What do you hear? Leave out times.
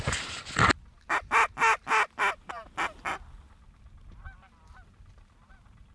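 Speckle-belly (greater white-fronted) goose calling.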